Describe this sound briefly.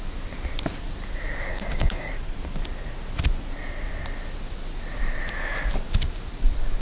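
A few sharp clicks.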